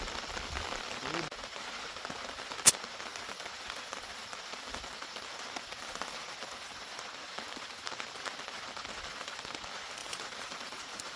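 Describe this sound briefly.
Steady, faint hiss of rain falling on the ground and vegetation, with a few sharp ticks scattered through it.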